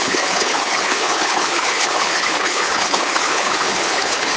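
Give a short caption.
A clear stream babbling steadily, an even rush of flowing water.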